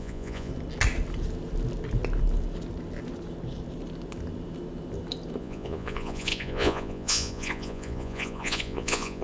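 Close-miked eating sounds of shellfish: biting and sucking the meat from a shell, then chewing with wet smacks. Sharp clicks of shell come now and then, one loud near the start and many more in the second half.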